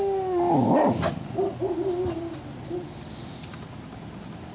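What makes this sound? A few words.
dog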